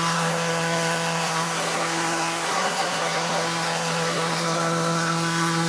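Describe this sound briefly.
Festool random orbit sander running steadily on a painted cabinet door with its dust-extraction hose attached: a steady motor hum with a hiss of abrasive on paint as 180-grit paper knocks down orange-peel texture.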